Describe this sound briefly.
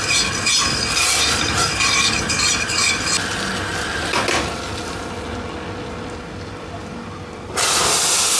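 Stirring and scraping in a stainless steel pot of boiling brown sugar syrup.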